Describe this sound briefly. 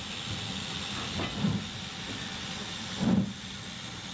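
BR Standard Class 4 2-6-4 tank engine 80072 getting a passenger train away.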